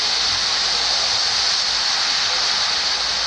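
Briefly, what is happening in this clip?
A steady, even hiss with a bright upper edge and no breaks or distinct events.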